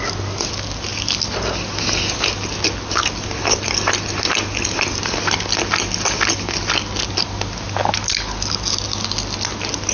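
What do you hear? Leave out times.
Chewing a chicken wing in tomato sauce: many small sharp clicks and crackles of chewing throughout.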